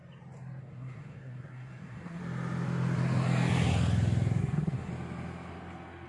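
A motor vehicle passing close by: its engine grows louder, peaks about four seconds in with its pitch dropping as it goes past, then fades away.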